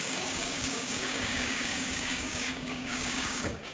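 Water spraying from a salon shampoo-bowl hand sprayer in a steady hiss as hair is rinsed. The hiss dips briefly about three seconds in, and near the end one sharp knock comes as the water stops.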